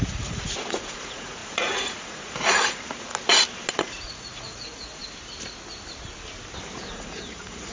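Kitchen knives clinking and scraping against a steel platter and chopping boards: a few separate knocks and short scrapes, ending in two sharp clicks about three and a half seconds in.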